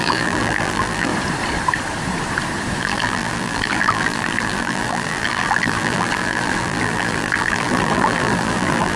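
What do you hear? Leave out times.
Shallow water lapping in small ripples right at the surface, with many scattered little plinks and trickles over a steady soft hiss.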